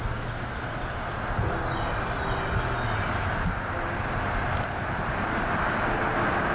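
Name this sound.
insect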